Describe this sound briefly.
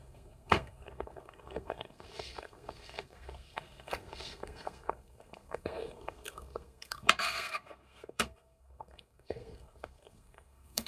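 Close-miked mouth sounds of a person biting and chewing soft banana: wet smacks and sharp clicks at irregular intervals.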